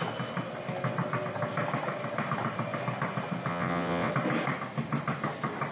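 Motorised base of a life-size Dalek prop driving forward across a workshop floor, with a steady run of light, irregular clicks and rattles.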